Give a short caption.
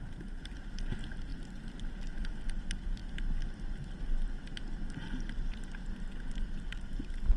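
Muffled underwater noise through a GoPro's waterproof housing: a steady low rumble of water moving past the camera.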